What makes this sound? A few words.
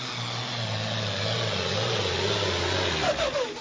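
tractor engine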